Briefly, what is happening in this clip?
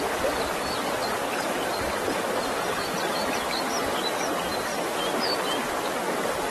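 The upper Volga running fast over a shallow riffle: a steady, even rushing of water. Small birds chirp high above it in short bursts, several times.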